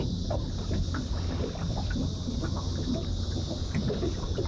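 Water lapping and knocking lightly against a small aluminium boat's hull, over a steady high drone of insects.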